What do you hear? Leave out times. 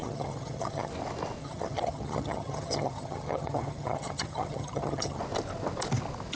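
Close-up chewing and biting as a person eats chicken curry and rice by hand, with many irregular short mouth clicks.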